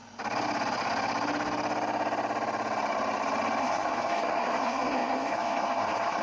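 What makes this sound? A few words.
milling machine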